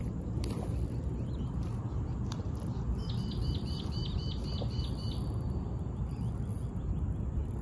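A bird calls once, a quick series of about eight high repeated notes lasting about a second and a half, over a steady low rumble.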